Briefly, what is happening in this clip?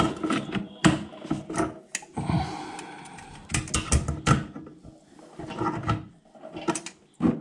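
Handling noise from hand-tightening a toilet fitting: irregular clicks, knocks and scrapes.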